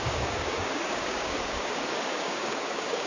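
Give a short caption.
Steady outdoor rushing noise, with long grass brushing close to the microphone and irregular low buffets of wind on it.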